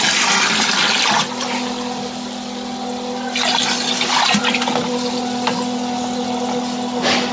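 Water from a 48 V brushless multistage solar submersible pump gushes out of its outlet hose and splashes into a plastic drum. A steady low hum joins the splashing about one and a half seconds in, with a few short knocks along the way.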